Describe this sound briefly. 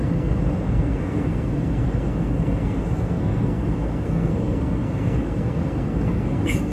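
Steady low rumble of a car cabin, with faint high whimpers now and then from a small dog that is crying.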